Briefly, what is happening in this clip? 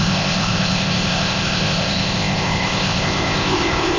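Heavy truck engine running steadily with a constant low hum under a wash of noise.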